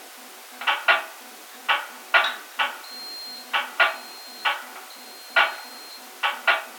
Soundscapes > Indoors
Contact mic recording of oven heating up. Recorded on zoom h2n.